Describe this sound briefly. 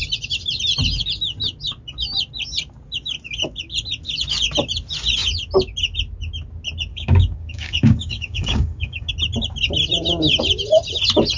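Índio Combatente gamefowl chicks peeping in rapid high-pitched series.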